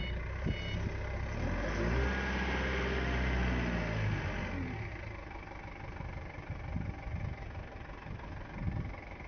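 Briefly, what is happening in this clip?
Forklift engine running and revving up and down as it carries IBC totes.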